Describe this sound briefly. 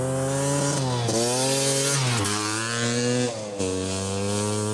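A small motor scooter engine revving in several runs, its pitch rising and falling between them.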